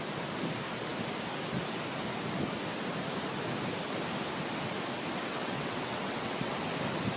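Tall waterfall in heavy flow, a steady rush of falling water crashing into spray.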